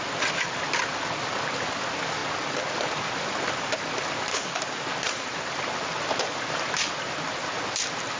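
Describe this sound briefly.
Steady rain hiss.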